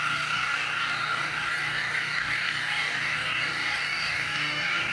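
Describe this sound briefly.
Three-horsepower Briggs & Stratton engine on a McCulloch H1500 portable generator running steadily.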